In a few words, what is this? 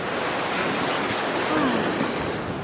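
ocean waves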